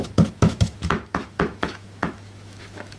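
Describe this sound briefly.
Paintbrush work with black paint.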